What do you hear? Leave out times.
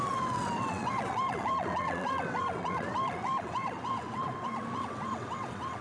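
Police car siren.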